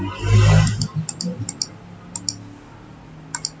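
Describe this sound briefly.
Computer mouse clicking about a dozen times in irregular short runs, several as quick double clicks.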